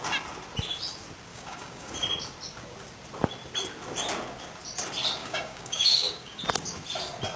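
Canaries giving short, high chirping calls at irregular intervals, with a few sharp clicks or taps among them.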